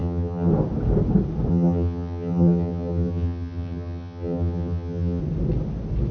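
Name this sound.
thunder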